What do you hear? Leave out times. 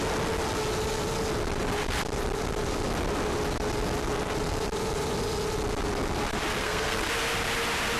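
FPV quadcopter's electric motors and propellers whining in flight, one steady tone wavering slightly in pitch, over heavy wind rush on the onboard camera's microphone.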